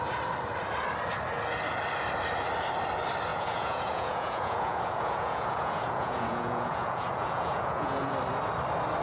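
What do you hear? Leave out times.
Freewing F-18 90 mm electric ducted fan jet flying past, a high fan whine over rushing air.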